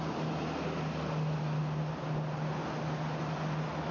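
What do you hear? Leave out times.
Steady traffic rumble heard from a walkway alongside the roadway of an elevated bridge, beneath the deck structure.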